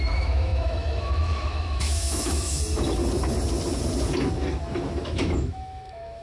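Sliding doors of a Hankyu 8000-series train closing over the stopped train's steady low hum. A hiss of air comes about two seconds in as the doors start to move, and a knock follows about four seconds in as they meet. The low hum drops away near the end.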